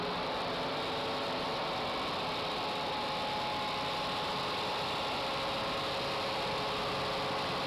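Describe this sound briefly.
Asphalt milling machine at work: a loud, steady mechanical din from its engine and machinery.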